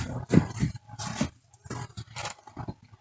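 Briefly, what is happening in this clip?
Soft, irregular rustling and scraping of damp shredded-paper bedding in a plastic worm bin as it is moved about by hand, in short scattered bursts.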